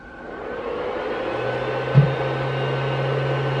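Creality CR-10 Mini 3D printer powering up after its mains power is switched back on: its fans spin up into a steady whir that grows over the first second, with a thin steady whine, and a low hum joins about one and a half seconds in.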